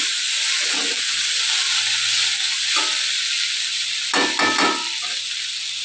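Ivy gourd greens and potatoes sizzling in oil in a kadai while a metal spatula stirs and scrapes through them. About four seconds in, the spatula knocks against the pan three times in quick succession.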